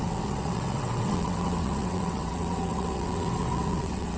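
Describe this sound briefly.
Diesel engine of a JCB 3DX backhoe loader running steadily.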